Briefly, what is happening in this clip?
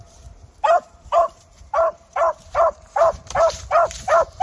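Young beagle hound giving voice on a rabbit's track.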